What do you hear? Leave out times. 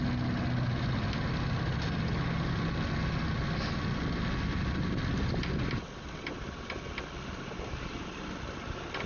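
Boat motor running steadily under throttle as the boat manoeuvres.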